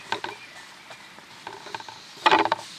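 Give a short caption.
Birds chirping over a steady rush of running water.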